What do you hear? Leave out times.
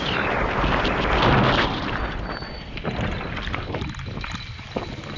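Wind buffeting the microphone during a fast mountain-bike descent, mixed with knobby tyres rumbling and the bike rattling over a rocky dirt trail.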